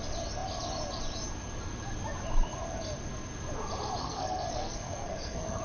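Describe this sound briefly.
Birds calling over a steady high insect drone.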